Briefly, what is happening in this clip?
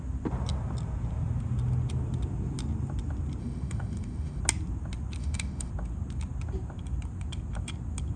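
Small plastic and metal clicks and taps from handling a GFCI plug housing and its terminal screws while the cord's wires are fitted.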